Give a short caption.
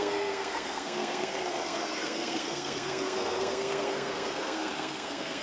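N gauge model locomotive running on its track, its small electric motor and gears whirring steadily. The motor's whine wavers up and down in pitch as the speed changes.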